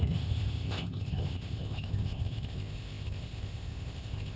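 Steady low motor hum of shop machinery running next to a sandblast cabinet being loaded.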